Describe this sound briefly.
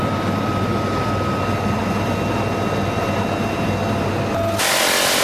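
UH-1Y Venom helicopter cabin noise: a steady turbine whine over the rotor drone.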